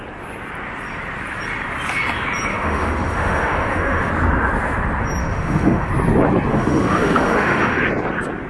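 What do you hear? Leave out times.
Road traffic on a city street: cars passing one after another, the noise swelling and fading as each goes by.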